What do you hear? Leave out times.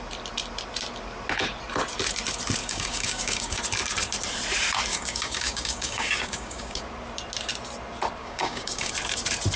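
Small screwdriver driving the bottom-cover screws back into a laptop, with faint, irregular clicks and scrapes of the bit on the screws and of gloved hands handling the cover.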